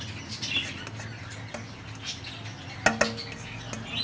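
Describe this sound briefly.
Pet budgies chirping and squawking in many short high calls.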